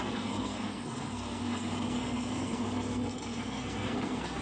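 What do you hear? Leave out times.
Doosan Solar 500LC-V excavator running under load, its diesel engine giving a steady hum, with a few sharp knocks and scrapes as the bucket works in the rock pile.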